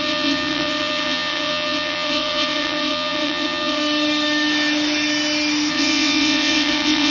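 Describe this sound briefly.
CNC router spindle running at speed with a steady, even whine while its cutter routes grooves into an MDF board.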